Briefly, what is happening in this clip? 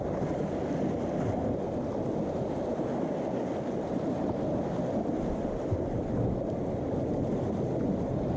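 Sea surf washing steadily against breakwater rocks, with wind rumbling on the microphone.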